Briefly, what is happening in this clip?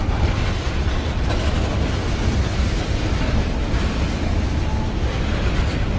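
Freight train of covered hopper cars rolling past: a steady, loud rumble with the wheels clacking over the rail joints.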